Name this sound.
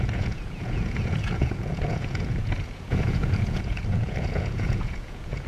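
canoe paddling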